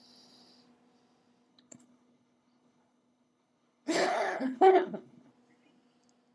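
A person's short, loud vocal sound in two parts about halfway through, over a steady low hum.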